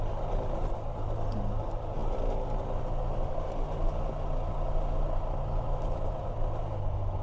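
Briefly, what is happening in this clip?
Husqvarna 701's single-cylinder engine running steadily at cruising speed, under a loud, steady rush of wind and tyre noise on a gravel road.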